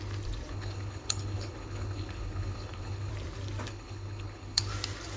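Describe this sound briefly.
A metal fork clicking and scraping against a small plate as cooked beef cubes are pulled apart.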